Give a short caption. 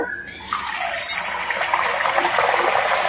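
A disc of athirasam dough frying in hot oil in a cast-iron kadai.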